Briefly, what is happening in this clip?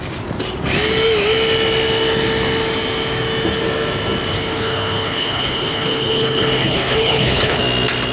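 Battery-powered hydraulic rescue cutter's motor and pump running steadily as it cuts through a car door's hinges, pausing briefly a few times between cuts.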